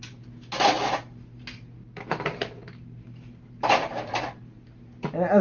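Plastic Beyblade launchers and parts clattering and knocking together as they are gathered up and put away by hand, in three or four short bursts of rattling with quiet gaps between.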